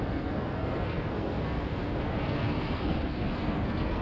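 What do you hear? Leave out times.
Heavy wind noise buffeting the microphone over a steady low engine hum, as from a moving vehicle.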